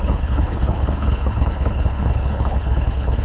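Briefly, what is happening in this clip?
Harley-Davidson Dyna's S&S 124-cubic-inch V-twin engine under way at road speed.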